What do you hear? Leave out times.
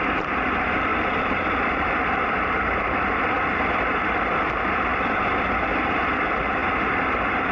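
Steady travel noise recorded on board a vehicle running downhill on a mountain road at about 40 to 55 km/h, even in level throughout.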